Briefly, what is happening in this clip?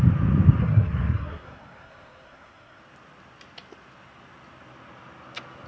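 Domestic cat purring close to the microphone while being held and cuddled.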